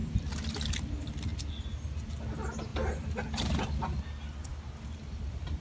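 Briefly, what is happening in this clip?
Tufted titmouse bathing in the shallow water of a plastic tub birdbath: a few faint short bursts of splashing.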